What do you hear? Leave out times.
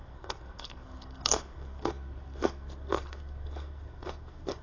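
Close-up crunching and chewing of a crisp toasted rice cracker (bánh đa) loaded with green mango and shrimp salad: a run of sharp, irregular crackles.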